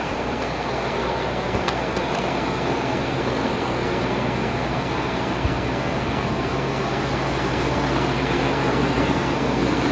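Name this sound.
truck engine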